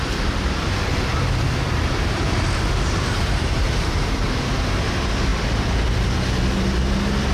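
Diesel locomotive hauling a container freight train, its engine giving a steady low drone and rumble that grows slightly louder as it approaches.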